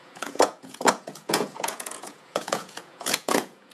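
Pro Series 2 sport-stacking plastic cups clacking against each other and the stacking mat in a quick run of sharp clicks as a set is upstacked and downstacked, starting about half a second in and stopping near the end.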